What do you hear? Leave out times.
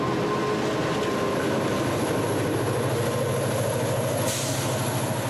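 MBTA commuter train of bilevel coaches rolling past along a station platform: a steady rumble of steel wheels on rail with a few light clicks over rail joints.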